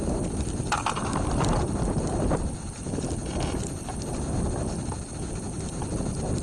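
Wind buffeting the microphone: a loud, uneven low rumble, with a brief scratchier burst about a second in.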